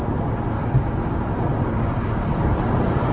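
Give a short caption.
Interior noise of a C8 Corvette on the move: its V8 and Z51 performance exhaust with road noise, a steady low rumble that grows gradually louder.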